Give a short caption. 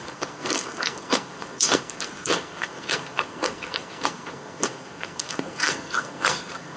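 Close-up chewing of a mouthful of spicy seafood salad with raw vegetables.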